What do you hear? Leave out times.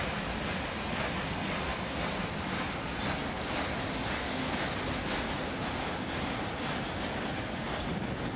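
Freight train cars rolling steadily past: a continuous rumble of steel wheels on rail with clickety-clack over the rail joints, and at times a faint wheel squeal.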